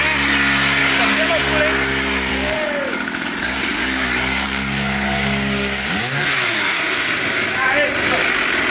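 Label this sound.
mini motorcycle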